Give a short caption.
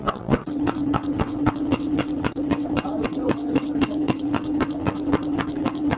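Power hammer forging a glowing 1095/15N20 Damascus steel billet.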